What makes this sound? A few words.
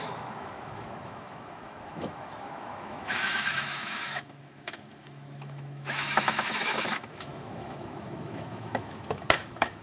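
power drill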